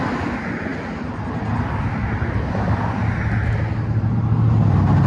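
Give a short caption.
Road traffic going by.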